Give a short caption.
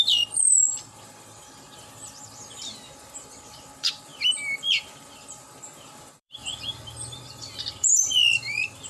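Tledekan gunung, a blue flycatcher, singing.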